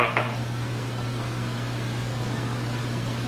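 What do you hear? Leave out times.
A pool shot: a light tap of the cue tip on the cue ball.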